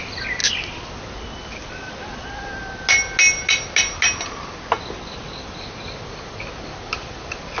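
Five quick sharp metal strikes with a ringing pitch about two and a half seconds in, as a small child's ride-on toy is being repaired, with a few lighter clicks and knocks of handling before and after.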